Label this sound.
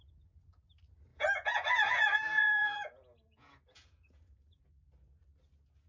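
rooster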